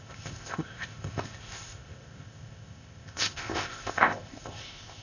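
Pages of a picture book being handled and turned: a few soft, brief paper rustles and brushes, with a low steady hum underneath.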